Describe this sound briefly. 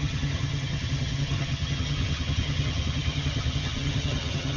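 Polaris Ranger 570 utility vehicle's single-cylinder engine idling, a steady rapid low pulse.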